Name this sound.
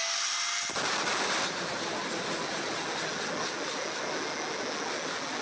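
angle grinder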